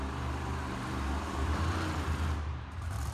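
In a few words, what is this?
monster truck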